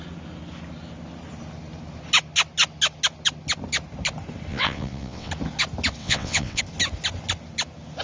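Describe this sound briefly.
English coonhound puppies squealing and yipping as they are woken.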